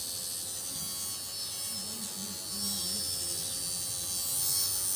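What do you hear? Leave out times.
Small RS-380 brushed DC motor with a plastic fan blade running, a steady whine.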